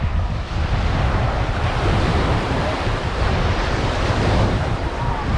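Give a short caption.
Surf washing onto a sandy beach in swells, with wind rumbling on the microphone.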